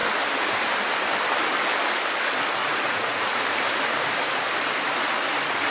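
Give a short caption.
Shallow stream rushing steadily over rock slabs and small cascades.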